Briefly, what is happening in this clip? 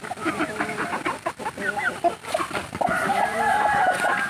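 Chickens clucking in a string of short calls, ending in one longer drawn-out call.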